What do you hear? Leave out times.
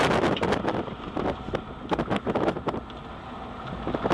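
In-cabin sound of a 2010 Audi S4 (B8), with its supercharged 3.0-litre V6, being driven hard through an autocross course, with wind noise on the microphone.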